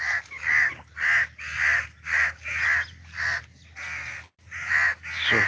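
Birds giving short, harsh alarm calls over and over, about two a second: nesting birds crying out because they fear the dogs will take their young.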